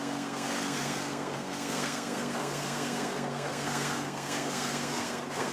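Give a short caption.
Small motorboat's engine running steadily under way, with water rushing and splashing past the hull and gusts of wind on the microphone.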